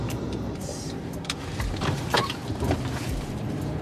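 Steady low rumble of a car's engine and road noise heard from inside the moving car, with a few short clicks and knocks.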